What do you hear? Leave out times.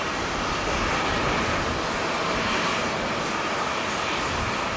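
Twin-engine jet airliner climbing out after takeoff: a steady rushing engine noise with a faint steady whine in it.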